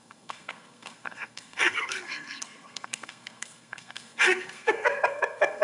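Stifled laughter: a run of quick, breathy pitched pulses in the second half, with a shorter burst near the end. Scattered soft clicks and a brief voice sound come earlier.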